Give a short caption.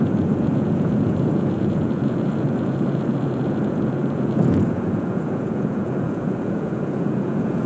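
Steady road, engine and wind noise inside a car's cabin while driving along a highway.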